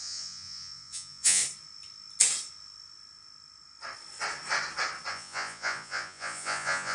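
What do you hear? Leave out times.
Tsunami TSU-2200 sound decoder in a Mantua 4-6-2 HO steam locomotive playing its steam sounds: a steady hiss broken by two sharp clicks.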